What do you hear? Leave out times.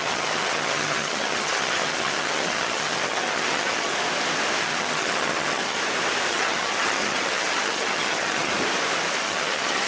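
Steady rush of water and wind past a moving boat, with a low, steady motor hum underneath.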